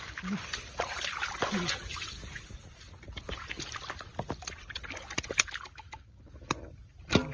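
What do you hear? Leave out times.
Boots squelching and sloshing through wet mud, with many short wet splats and slaps as hands dig and fish are grabbed in the muddy water.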